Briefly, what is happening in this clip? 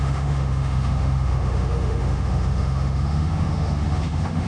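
Diesel tractor engines of a Swaraj 744 FE and a Mahindra 575 DI running hard in the field.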